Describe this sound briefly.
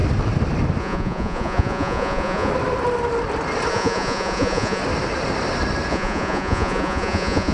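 Electric go-kart running at speed.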